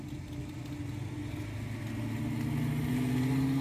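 1973 Ford Maverick's 347 stroker small-block V8 accelerating as the car pulls away, its exhaust note rising in pitch and getting louder over the last couple of seconds as it comes close.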